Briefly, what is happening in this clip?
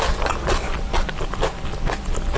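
Close-miked mouth sounds of eating sundae rice soup.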